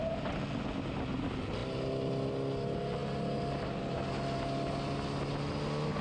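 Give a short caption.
Motorcycle engine at track speed, its note climbing under acceleration and falling away as the rider rolls off and slows, several times over.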